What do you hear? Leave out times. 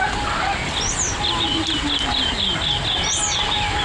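Birds chirping and calling in a village yard: short whistled slurs and scattered chirps.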